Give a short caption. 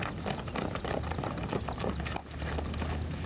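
Footsteps of a group of children walking on asphalt: many irregular taps and shoe scuffs, some mingled with the rustle of backpacks being picked up.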